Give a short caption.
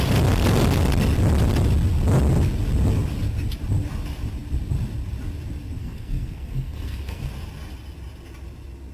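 Heavy rumble and roaring noise from a train wreck, recorded by a camera in the locomotive cab.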